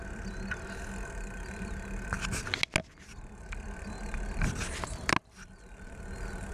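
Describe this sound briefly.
Motor traffic on a busy road, with a steady engine hum running throughout.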